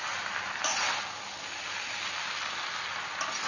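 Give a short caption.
Noodles and vegetables sizzling in a hot wok while being tossed and stirred with two large spoons. Steady frying hiss.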